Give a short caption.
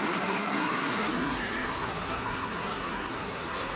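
XCMG LW300FN wheel loader's diesel engine running and revving under load as it lifts and tips its bucket, with several short bursts of hiss.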